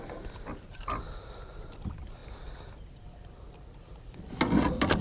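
Light clicks and knocks of long pliers working treble hooks out of a northern pike's mouth as it lies in a landing net at the side of an aluminum boat. A louder burst of handling noise comes about four and a half seconds in.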